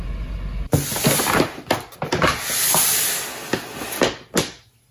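Low rumble of a car cabin on the move, cut off about a second in. Then a paper shopping bag is handled, rustling and crinkling with sharp crackles, and it goes quiet near the end.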